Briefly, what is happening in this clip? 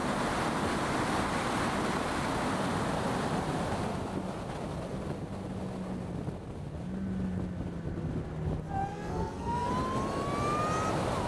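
Ariel Atom at speed: wind rushes over the open cockpit and the engine's whine climbs slowly in pitch.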